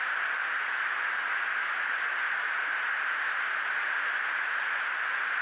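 Steady static hiss on a Navy jet's cockpit intercom recording, a thin, even, radio-like rush.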